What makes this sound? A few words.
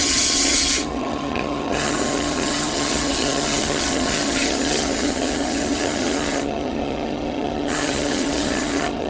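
airbrush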